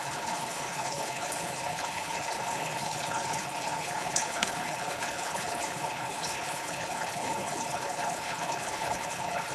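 Thin stream of distillate trickling from the still's stainless steel outlet pipe into a bucket and an overflowing test cylinder, over a steady hum. There are a couple of faint clicks about four and a half seconds in.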